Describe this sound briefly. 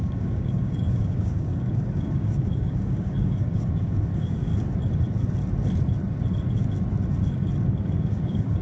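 Jet airliner's engines at takeoff thrust, heard from inside the cabin over the wing: a loud, steady low rumble through the takeoff roll and lift-off.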